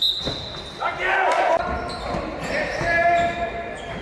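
Basketball game sounds echoing in a sports hall: the ball bouncing on the wooden court, a sharp sneaker squeak just after the start, and players' voices calling out.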